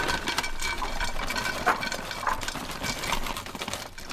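Shredded hash browns poured from a bag into an oiled skillet, the shreds pattering into the pan in a dense, irregular spill.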